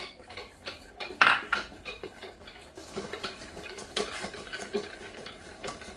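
Wire balloon whisk beating egg yolks and sugar in a stainless steel bowl, a quick run of clicks and scrapes against the metal that grows denser and steadier in the second half. A single loud clank comes about one and a half seconds in.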